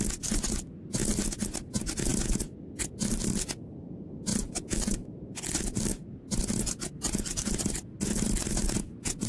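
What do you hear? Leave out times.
Computer keyboard typing in quick, irregular bursts of keystrokes with short pauses between them.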